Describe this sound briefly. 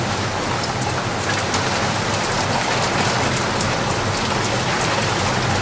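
Heavy rain falling steadily, a dense hiss of drops with scattered sharper ticks.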